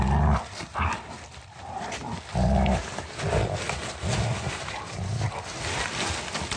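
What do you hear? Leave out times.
Two Rottweilers nosing through a pile of dry branches and leaf litter. Brushwood rustles and crackles throughout.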